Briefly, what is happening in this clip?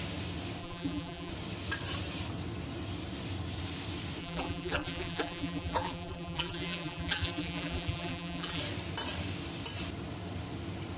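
Metal spatula scraping and clacking against a wok while stir-frying tofu, shrimp and sliced mushrooms, with the food sizzling in hot oil.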